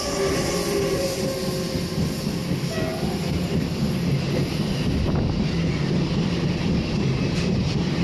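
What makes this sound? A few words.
freight train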